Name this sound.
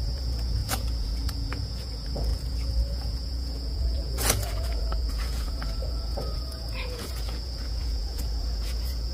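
insects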